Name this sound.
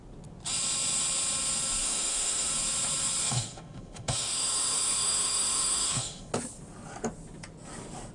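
electric screwdriver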